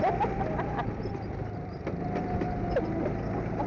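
Go-kart's small engine running at speed, buffeted by heavy wind noise on the onboard camera's microphone, with a few brief high squeals.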